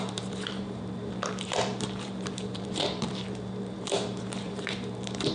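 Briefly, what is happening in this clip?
Slime being poked with fingertips.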